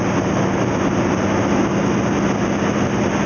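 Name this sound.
traffic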